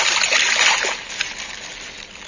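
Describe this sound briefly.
Water pouring and splashing out of a plastic fish-transport bag into a pond as fingerlings are released.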